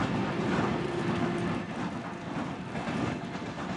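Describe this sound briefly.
Freight train of open-top wagons rolling past close by, its wheels clacking over the rail joints.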